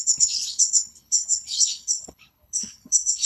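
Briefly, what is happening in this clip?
Small finches chirping continually: quick runs of short, high-pitched notes, several birds calling over one another.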